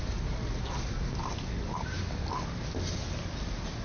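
A dog licking and gnawing a cooked pork trotter, making short wet smacks and clicks about every half second from around a second in.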